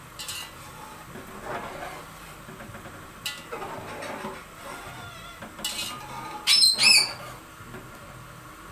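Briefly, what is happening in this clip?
Metal spatula stirring and scraping in a large aluminium pot of boiling rice and chickpeas, with light knocks against the pot.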